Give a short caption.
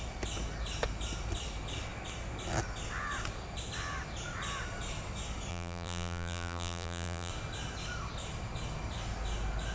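Outdoor garden ambience.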